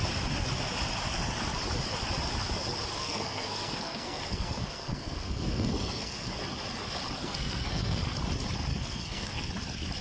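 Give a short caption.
A small boat under way across floodwater: a steady motor and water noise, with wind on the microphone.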